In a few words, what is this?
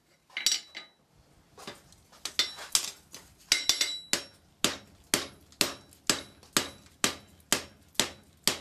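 hammer on anvil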